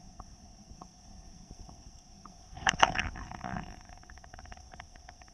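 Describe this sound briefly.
Water splashing and bubbling around a waterproof action camera's housing at the surface.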